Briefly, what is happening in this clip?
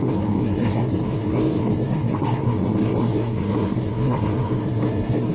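Freight train of BOBYN bogie hopper wagons rolling past close by, its wheels clattering steadily over the rail joints, with a faint wheel squeal now and then.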